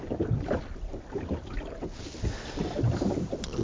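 Water slapping and knocking against a small wooden boat's hull as it rocks in a choppy sea, with wind buffeting the microphone. A couple of sharp clicks near the end.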